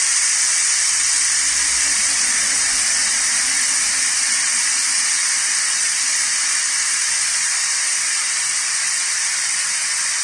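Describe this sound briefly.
Steam hissing steadily out of the pressure-release valve of a Tefal CY505E40 electric multi-cooker, venting the pressure after cooking so the lid can be opened. The hiss slowly weakens as the pressure drops.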